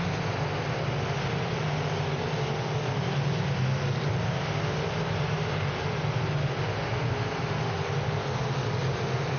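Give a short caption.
A pack of dirt-track late model race cars with V8 engines running at racing speed, a steady loud drone that wavers slightly in pitch as the cars circle the oval.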